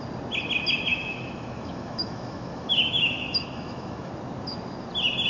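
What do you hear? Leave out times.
Songbirds singing at dawn.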